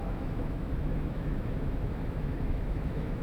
Maastunnel, Deelgemeente Centrum, Niederlande - moving upwards with old escalator
trip with escalator in the tunnel, leaving the tunnel with a bike. binaural recording with sound man okm klassik II.